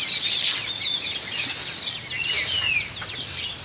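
Small birds chirping, many short, quick high calls overlapping.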